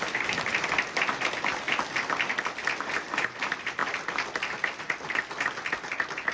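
An audience applauding: many hands clapping in a dense, even patter that eases off slightly near the end.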